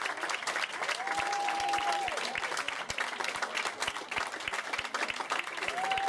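Audience applauding with steady, dense clapping. A voice calls out twice in a long held shout, once about a second in and again near the end.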